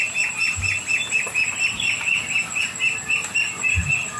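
Rhythmic high-pitched chirping, about five chirps a second, keeping an even pace, with a thin steady high whine behind it.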